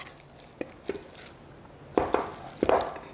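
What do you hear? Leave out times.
A spoon scraping and knocking against a glass mixing bowl as shredded chicken is scraped out into a slow cooker.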